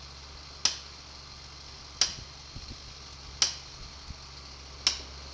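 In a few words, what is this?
hammer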